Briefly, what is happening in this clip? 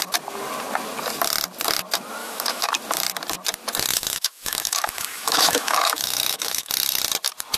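Metalwork on an old folding machete at a bench vise: clicks, knocks and handling of steel.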